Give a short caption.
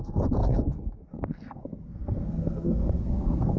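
Water sloshing and splashing around a GoPro camera housing as it rises from underwater to the surface.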